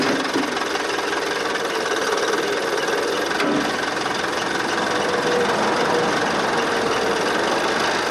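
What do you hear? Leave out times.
Diesel engine of an old CAT 426 backhoe running loudly and steadily under load as the loader's hydraulics lift a 3,700-pound concrete block on a chain.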